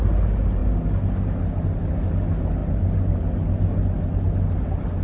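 A sailing yacht's inboard engine drives a Bruntons Autoprop feathering propeller at about 2000 RPM. It makes a steady low hum under a continuous hiss of wind and water.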